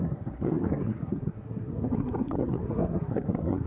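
Strong wind buffeting the microphone, a heavy low rumble with scattered crackles that drowns out the siren.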